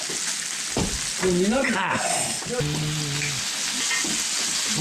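Meat and greens sizzling in a round grill pan on a tabletop gas burner, a steady frying hiss, with a small click about a second in.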